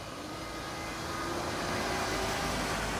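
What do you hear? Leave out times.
Military vehicles driving past one after another.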